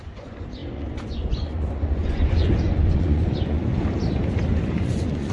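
Low rumbling outdoor noise, growing louder from about one and a half seconds in, with faint short high chirps scattered through it.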